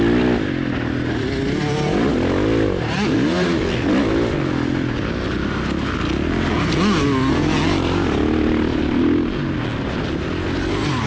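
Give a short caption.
KTM 450 SX-F's single-cylinder four-stroke engine heard from on the bike, racing on a motocross track: the revs climb and drop over and over as the throttle is opened and rolled off.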